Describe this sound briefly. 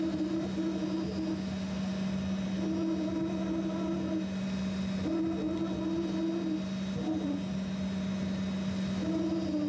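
Cabin noise of an Embraer ERJ-135 taxiing: its rear-mounted Rolls-Royce AE3007 turbofans running at low power as a steady hum.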